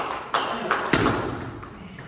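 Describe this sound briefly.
Table tennis ball clicking off bats and table in quick, uneven succession during a rally.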